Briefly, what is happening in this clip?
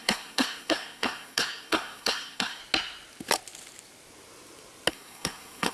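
Knife blade chopping down along a peeled wooden stick braced on a stump, whittling it to shape.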